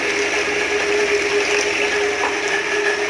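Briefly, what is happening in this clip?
A pan of rice-washing water boiling on a lit gas burner, a steady hiss and bubbling, over a steady background hum.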